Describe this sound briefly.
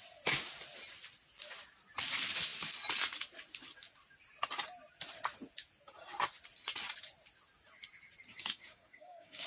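A dodos palm chisel on a long pole strikes oil palm frond bases several times in sharp chops.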